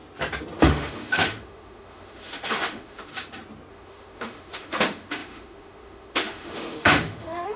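Several separate sharp knocks and clatters of hard objects being handled and set down. Near the end a cat starts to meow.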